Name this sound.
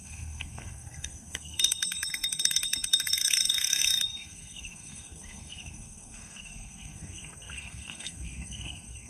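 fishing reel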